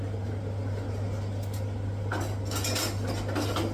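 Metal kitchen utensils clinking and clattering as a utensil drawer is rummaged through, a few clinks about two and a half seconds in and again near the end, over a steady low hum.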